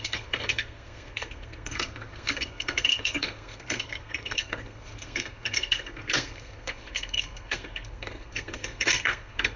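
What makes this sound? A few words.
pipe wrench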